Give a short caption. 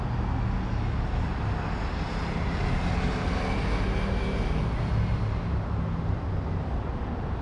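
Road traffic at a busy city junction: car and van engines running and passing on asphalt, a steady low rumble with a faint engine hum underneath.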